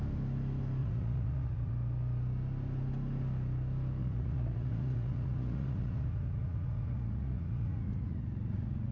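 CF Moto UForce 550 side-by-side's single-cylinder engine running steadily while driving over rough ground. The engine note drops a little about seven seconds in, dips briefly near the end, then picks up again.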